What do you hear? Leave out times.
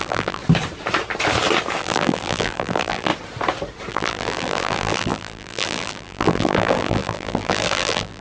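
Stiff paper bag rustling and crinkling as it is pulled out of a cardboard box and handled, in irregular strokes, with a few soft knocks against the box.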